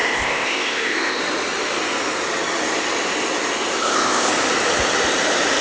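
Handheld hair dryer running steadily, blowing a constant rush of air, a little louder from about four seconds in.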